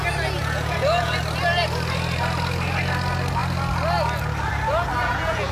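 Children's voices, short rising-and-falling calls and chatter every second or so, over a steady low engine hum.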